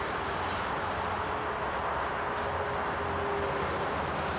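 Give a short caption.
Siemens Nexas electric suburban train running past close by: a steady loud rumble of wheels on rails, with thin steady whining tones above it.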